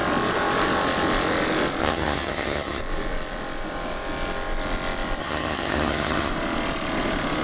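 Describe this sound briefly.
RC model steam speedboat running fast, its high-pressure steam engine and burner making a steady, noisy hiss.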